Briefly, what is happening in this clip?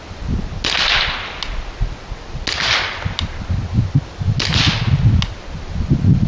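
Suppressed .22 Long Rifle shots from a semi-automatic Ruger 10/22 short-barreled rifle fitted with a Sparrow suppressor.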